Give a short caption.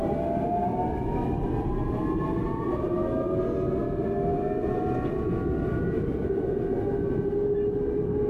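Seoul Metro 8000 series train's GEC Alsthom GTO-VVVF traction inverter whining as the train accelerates.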